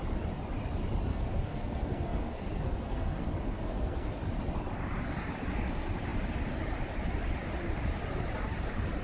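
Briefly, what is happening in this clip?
White-water rapids of the Berdan River rushing steadily, a loud unbroken wash of water noise with a deep low rumble.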